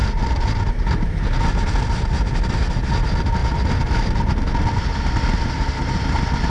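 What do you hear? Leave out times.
Jet boat running at speed on a river: the loud, steady rumble of the engine and water jet, with a steady whine over it.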